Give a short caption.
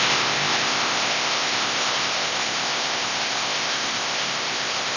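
Loud, steady rush of a 100-foot waterfall pouring over rock.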